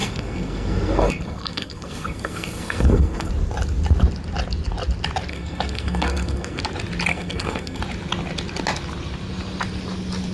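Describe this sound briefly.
A dog chewing a raw turkey wing, crunching through the bone with irregular sharp cracks.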